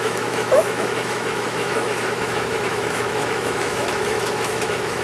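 A newborn German Shepherd puppy gives one short, rising squeak about a second in, over a steady background hum.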